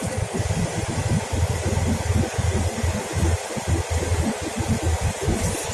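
Cabin noise of a moving bus: a steady rumble and hiss with uneven, choppy low buffeting throughout.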